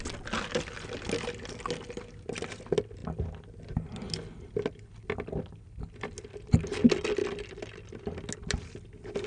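Sipping a drink through a plastic straw from a paper cup, close to the microphone: liquid drawn up the straw with many small wet clicks.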